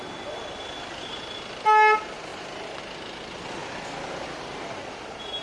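A single short, loud vehicle horn toot about one and a half seconds in, over steady engine and street traffic noise.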